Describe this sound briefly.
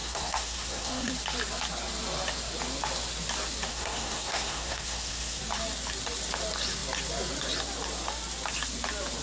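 A utensil clicking rapidly against a metal cup as shredded cabbage and egg are stirred into okonomiyaki batter, over the steady sizzle of pork belly slices frying on a hot iron griddle.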